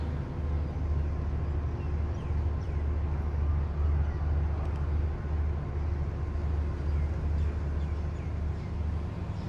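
Outdoor railway yard ambience: a steady low rumble with faint, scattered bird chirps.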